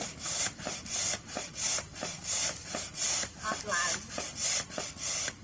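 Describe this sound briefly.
Hand-operated stand pump inflating a plastic paddling pool.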